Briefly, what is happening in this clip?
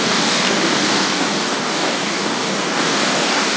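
Gulf of Mexico surf washing in over shoreline rocks: a steady rushing hiss of breaking waves that swells gently now and then.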